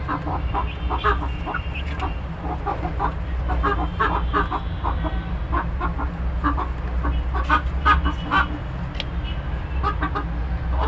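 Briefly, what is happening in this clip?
Flock of young chickens clucking and calling in short, irregular notes.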